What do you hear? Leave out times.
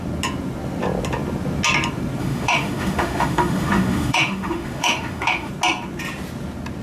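Long-shaft Phillips screwdriver tightening the set screws that lock the antenna feed onto the dish: sharp clicks at irregular intervals, about a dozen, over a low steady hum.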